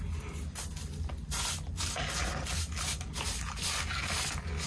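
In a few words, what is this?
broom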